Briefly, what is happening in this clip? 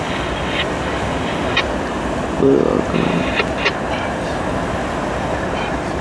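A freight train led by GE ES44AC diesel locomotives rolls by with a steady rumble.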